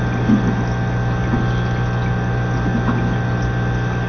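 Steady low hum of aquarium pumps with a constant wash of running water.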